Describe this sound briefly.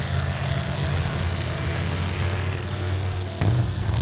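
Engine of a lifted Chevrolet square-body mud truck running at low revs as it crawls on big tires.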